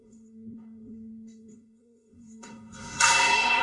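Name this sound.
bell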